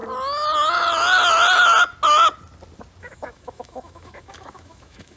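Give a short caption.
Chickens calling.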